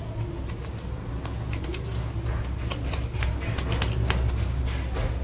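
Oiled hands patting and pressing mashed potato stuffed with paneer into a flat cutlet: faint, soft, wet clicks that come thicker in the second half, over a low steady hum.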